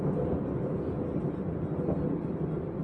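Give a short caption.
SNCF Z 50000 (Francilien) electric multiple unit running along the line, heard from aboard: a steady low rumble of wheels on rail and running gear, with faint ticks and one short knock late on.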